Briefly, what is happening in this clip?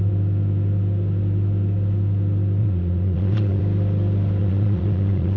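Microwave oven running with a steady electrical hum, a portable DVD player heating inside it.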